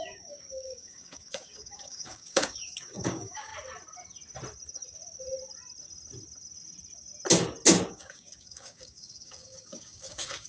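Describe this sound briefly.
A small taped cardboard parcel being handled and cut open with scissors: scattered rustles, scrapes and sharp clicks.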